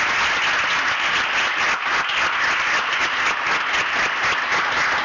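Audience applauding, steady clapping from many hands that begins to fade near the end.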